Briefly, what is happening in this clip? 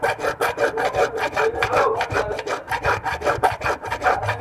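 Hand file rasping back and forth on a small jewellery piece braced against a wooden bench pin.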